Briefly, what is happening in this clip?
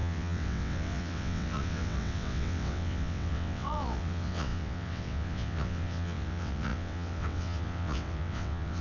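Steady low rumble of distant traffic throughout.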